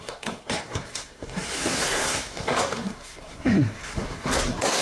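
A cardboard fireworks box being handled and moved away, with cardboard rustling and scraping, knocks, and a louder scrape or thud near the end.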